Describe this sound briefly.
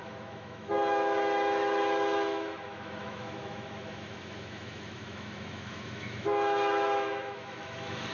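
Air horn of the lead locomotive of an approaching CSX freight train, a GE ES40DC, sounding five blasts, long and short in turn, each a steady multi-note chord.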